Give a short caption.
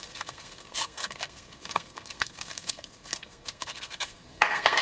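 Cardboard shipping box being opened: scratching and scraping on the packing tape and cardboard.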